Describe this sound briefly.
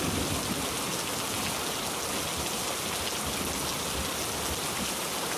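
Steady rain.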